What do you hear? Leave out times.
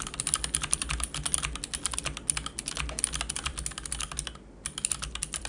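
Steady fast typing on a mechanical keyboard built with Gatistotle switches on 78 g springs, a brass plate and GMK keycaps: a quick patter of keystrokes with short pauses now and then.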